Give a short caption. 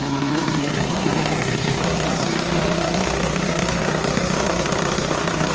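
Small petrol-engine water pump running steadily at constant speed, draining a pond.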